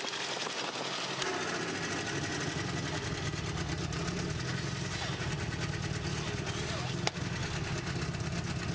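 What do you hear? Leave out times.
A car engine runs steadily at low speed while its tyre rolls over and crushes plastic water bottles fitted with balloons and other objects. A few sharp cracks stand out now and then.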